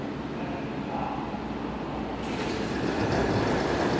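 Airport people-mover train running into the platform and stopping, a steady rumble. About two and a half seconds in a loud hiss joins as the train and platform-screen doors slide open.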